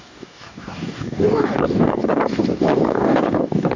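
Footsteps through long grass with rustling and knocks close to the microphone, starting about one and a half seconds in and running loud and irregular.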